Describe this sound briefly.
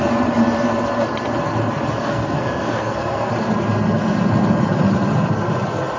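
Electric dirt bike riding along a trail: a steady motor whine that rises and falls in pitch with speed, over tyre noise.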